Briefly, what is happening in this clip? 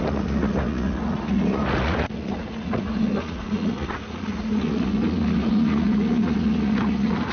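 Outboard motor of a small open fishing boat running at speed, with wind buffeting the microphone.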